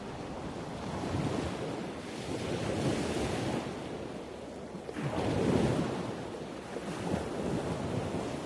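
Waves washing on the beach, a soft surf noise that swells and fades every couple of seconds, the strongest swell about five and a half seconds in, with wind on the microphone.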